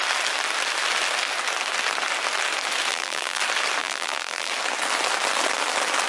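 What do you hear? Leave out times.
Pouring rain drumming steadily on tent fabric, a dense, even hiss.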